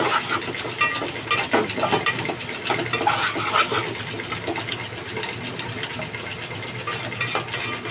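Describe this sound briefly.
A spoon stirring and scraping around a metal pot of frying onion, capsicum and chilli chicken, with irregular clinks against the pot over a steady sizzle.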